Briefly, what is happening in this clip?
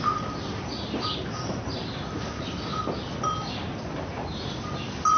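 Crowd ambience: footsteps and bustle of many people.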